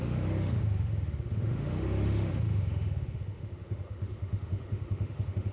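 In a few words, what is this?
motorcycle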